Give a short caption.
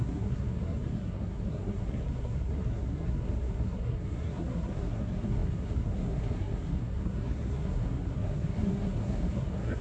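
A car driving at road speed: a loud, steady low rumble of tyre and engine noise.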